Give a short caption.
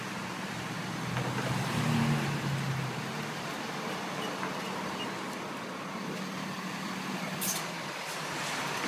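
City street traffic going by.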